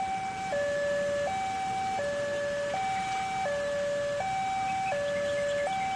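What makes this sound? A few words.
crossing alarm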